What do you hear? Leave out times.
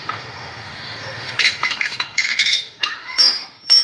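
Metal parts clinking as they are handled.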